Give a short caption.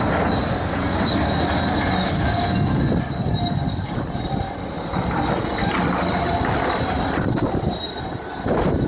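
Hyundai crawler excavator at work: its engine runs under a high metallic squeal, with clanks and knocks of metal on rock.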